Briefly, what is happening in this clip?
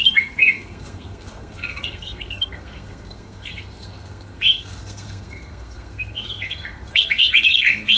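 Red-whiskered bulbul singing.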